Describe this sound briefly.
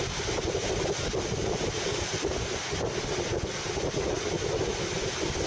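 Strong, gusty wind buffeting the microphone, with choppy lake waves washing underneath.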